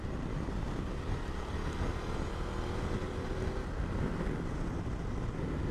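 Ducati Multistrada V2S's 937 cc V-twin pulling hard under acceleration in sport mode, heard through a loud, steady rush of wind and road noise at motorway speed.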